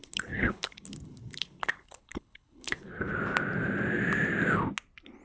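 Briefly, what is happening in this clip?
Layered close-microphone ASMR mouth sounds: many quick wet mouth clicks and smacks, overlaid with several longer breathy sounds that fall in pitch.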